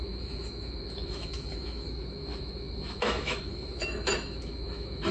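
Porcelain bowl and chopsticks set down on a hard kitchen counter: one sharp clink about three seconds in, followed by a few lighter knocks.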